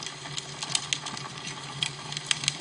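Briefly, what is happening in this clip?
Fireplace fire crackling, with frequent small pops over a steady rushing hiss and a low steady hum.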